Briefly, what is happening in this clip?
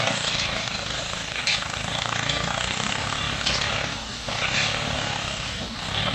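Homemade mini tractor's motor running steadily as the tractor pulls a cultivator through sand, dipping briefly in level several times.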